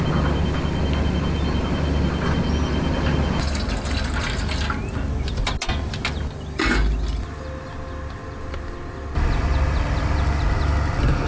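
Coffee being made at a portable camp stove: metal pot and French press clinking, and water being poured, over a steady low rumble. A sharp ringing clink about seven seconds in is the loudest sound.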